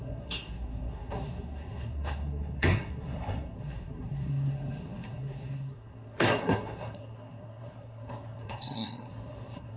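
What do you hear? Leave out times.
Light household knocks and handling noise.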